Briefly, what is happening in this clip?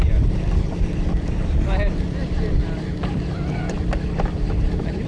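Wind buffeting the microphone over open water from a small fishing boat, a low rumble with a faint steady hum underneath.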